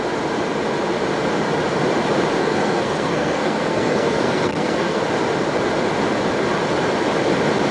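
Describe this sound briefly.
Steady road noise inside a car cruising on a motorway: tyre and wind noise as an even, unbroken rush.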